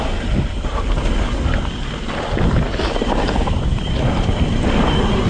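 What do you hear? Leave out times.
Riding noise from a Cannondale Scalpel full-suspension mountain bike on a dirt singletrack: wind rushing over the microphone, tyres on dirt, and frequent knocks and rattles of the bike over bumps.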